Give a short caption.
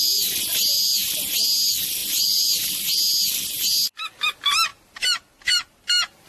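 A run of separate animal recordings.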